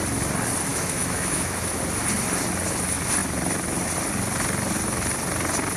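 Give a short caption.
Airbus H225 (EC225LP) twin-turbine helicopter hovering close overhead and lifting a slung load. Its rotor and engines run loud and steady, with a thin high turbine whine over the rotor noise.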